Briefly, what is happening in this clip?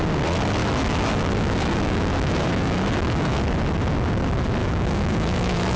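Motocross bike engine revving up and down continuously as it rides the track, loud and distorted, with wind buffeting on the onboard microphone.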